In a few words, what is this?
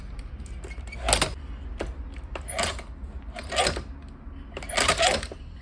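sewing machine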